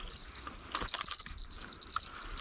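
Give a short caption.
Insects chirring in a steady, unbroken high trill, with a weaker pulsing chirp lower down and a few dull low bumps.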